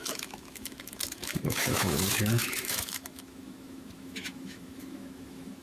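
Packing paper crinkling and rustling as it is handled, loudest in the first second and again around two seconds in, then thinning to a few faint rustles.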